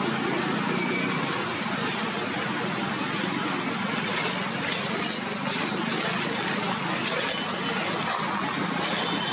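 Dry leaves crackling and rustling in short, irregular crackles from about four seconds in, as a newborn monkey crawls over them, over a steady low background rumble.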